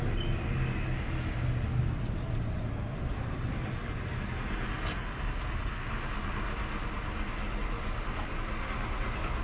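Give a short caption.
Intercity bus's diesel engine running steadily, heard from inside the cabin with road noise.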